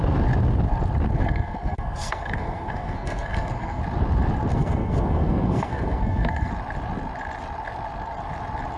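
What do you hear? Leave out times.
Wind buffeting the microphone of a camera on a moving road bike, over the rolling rumble of the tyres on the road surface.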